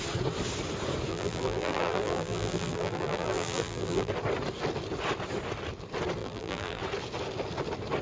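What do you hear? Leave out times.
Strong wind buffeting the microphone over rushing, choppy water.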